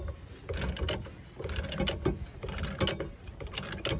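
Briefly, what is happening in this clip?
Hydraulic floor jack being pumped by its long handle to raise a small cargo van.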